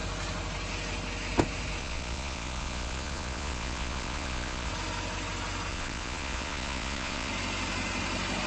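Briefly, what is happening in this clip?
Chevrolet Silverado 5500 HD's 6.6-litre Duramax V8 turbo-diesel idling steadily.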